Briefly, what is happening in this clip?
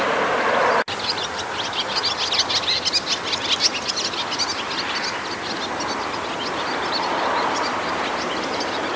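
Outdoor ambience.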